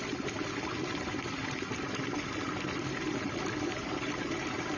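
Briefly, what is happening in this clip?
Steady trickling, running water without a break.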